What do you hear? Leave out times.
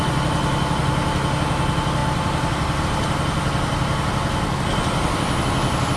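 Ride sound inside a MAN NG 313 articulated city bus: steady engine drone with a few short clicks or rattles.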